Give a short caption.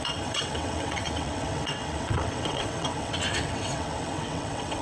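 Dishes and utensils clinking a handful of times over a steady background hum.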